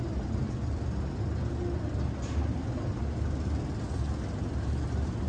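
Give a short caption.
Escalator running underfoot: a steady low mechanical rumble.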